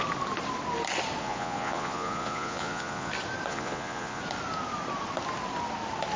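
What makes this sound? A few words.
siren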